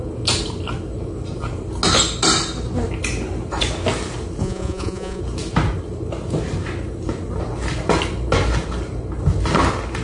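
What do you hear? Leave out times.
Plate and dishes clinking and tapping now and then as food is picked from them by hand, a dozen or so short irregular knocks, over a steady low hum.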